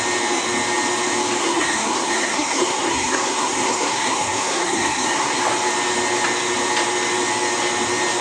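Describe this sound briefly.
KitchenAid stand mixer running steadily at speed 3, driving its meat grinder attachment as raw meat is ground.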